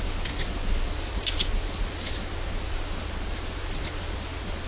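Computer mouse button clicks, a few pressed-and-released pairs spread through, over a steady low electrical hum from the recording setup.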